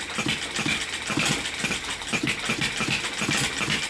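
Stirlingkit B01 ball-top vertical hit-and-miss model engine running under load, belt-driving a small generator that lights four LED bulbs: a steady clatter of clicks and knocks, several a second.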